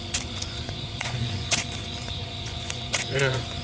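Night-time outdoor ambience: a steady high-pitched drone of insects, broken by a few sharp clicks, the loudest a little over a second in, with a brief laugh and "yeah" near the end.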